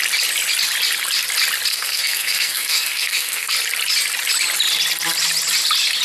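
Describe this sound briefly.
Shallow stream water trickling steadily.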